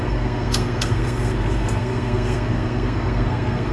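Click of the push-button power switch on an HP E3614A DC power supply being switched on, about a second in, over a steady low hum.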